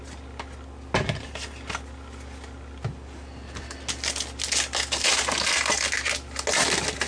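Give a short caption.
Foil trading-card pack wrappers crinkling and tearing in two long stretches, with scattered short clicks and taps of cards being handled in between.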